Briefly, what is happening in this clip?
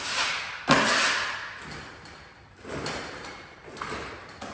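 Drywall ceiling being hand-sanded with a sanding block: a few sharp scraping strokes that fade away.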